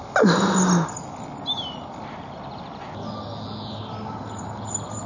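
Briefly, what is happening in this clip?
Small birds chirping and calling in short high notes.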